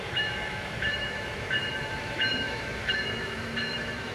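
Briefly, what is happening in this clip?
Amtrak ACS-64 electric locomotive and its train approaching on the line.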